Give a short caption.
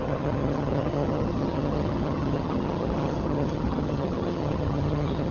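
Steady road-traffic noise beside a busy city street: a continuous low rumble of passing cars and scooters.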